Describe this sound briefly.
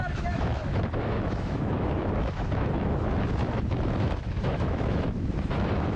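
Wind buffeting a helmet-mounted camera's microphone on a downhill mountain bike at speed, over the noise of knobby tyres on a dirt and gravel trail. The bike rattles and knocks over bumps throughout.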